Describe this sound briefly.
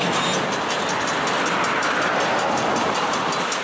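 A long mixed freight train's cars, gondolas, boxcars and tank cars, rolling steadily past on steel wheels, with a few louder swells along the way.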